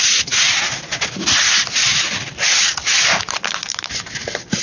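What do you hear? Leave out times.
Translucent sticker sheets and paper stickers rustling, sliding and scraping against each other as they are handled and fanned out, in irregular short rustles.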